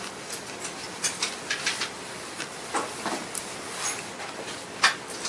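Scattered light clicks and clinks of metal chopsticks against a stone pot and side-dish bowls, over a steady restaurant background noise.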